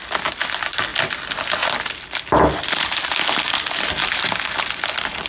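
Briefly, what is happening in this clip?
Continuous crinkling and crackling of a crumpled Priority Mail Express envelope being handled and opened by hand, with a few dull knocks.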